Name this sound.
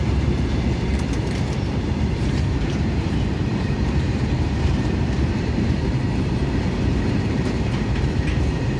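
freight train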